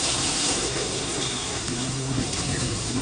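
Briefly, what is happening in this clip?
Outdoor ambience of insects and birds.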